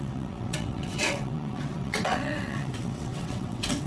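Glass cookware lids and pans knocking and clinking against each other while being handled in a cardboard box, with a few sharp knocks; the loudest comes a little past halfway and rings briefly. A steady low hum runs underneath.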